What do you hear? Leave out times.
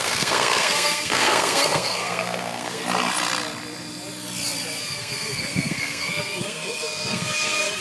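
Electric Henseleit TDR radio-controlled helicopter flying 3D aerobatics: its motor and rotor blades whine, rising and falling in pitch with the manoeuvres, with loud swells of blade noise.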